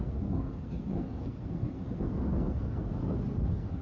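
Wind buffeting the microphone outdoors by the water, a low rumble that rises and falls.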